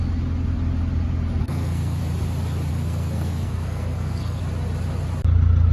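Narrowboat's diesel engine running steadily, with a low, even beat; it gets louder about five seconds in.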